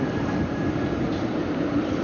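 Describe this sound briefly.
Tram rolling past close by on street track: a steady rumble of steel wheels on the rails and running gear.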